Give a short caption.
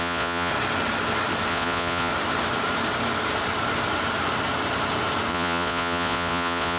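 Several gas-shielded wire-feed (MIG) welding heads of an internal pipeline welding clamp arcing at once around the inside of a 36-inch pipe joint: a steady hiss.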